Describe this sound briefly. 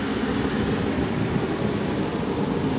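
Home-made waste-oil burner burning hard: a steady, even rushing noise with a faint low hum underneath.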